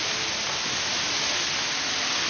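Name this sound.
fountain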